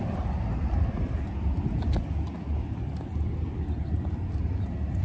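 Wind buffeting a phone's microphone: a loud, low, uneven rumble, with a few faint clicks.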